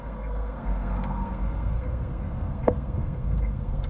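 Car driving, heard from inside the cabin: a steady low engine and road rumble that picks up a little about a second in, with a sharp click near the end.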